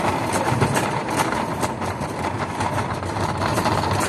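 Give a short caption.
Metal shopping cart rolling over a concrete floor, its wheels and wire basket rattling continuously with fast, fine clicks, over a steady hum of the store's ventilation.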